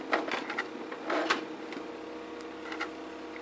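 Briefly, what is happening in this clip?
Scattered mechanical clicks and rattles from handling a computer's DVD drive.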